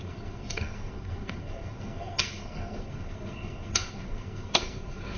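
Sharp single clicks from a small speaker wired to the RC receiver's channel 4 output, a few faint ones and two louder ones about two and a half and four seconds in. A plain speaker gives one click where a buzzer would give a long beep.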